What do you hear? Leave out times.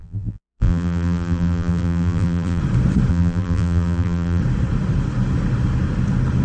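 A vehicle engine idling.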